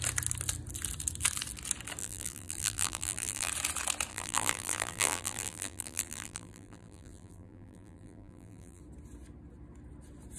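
Foil wrapper of a Magic: The Gathering booster pack crinkling and tearing as it is ripped open by hand, a dense crackle that stops about six seconds in.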